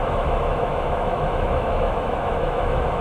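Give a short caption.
Passenger train running steadily, its wheels rumbling on the rails as heard from inside the carriage.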